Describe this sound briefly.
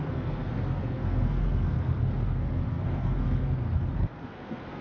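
Steady low rumble with wind noise on the microphone, as heard aboard a moving boat.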